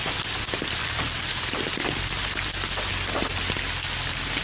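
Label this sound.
rain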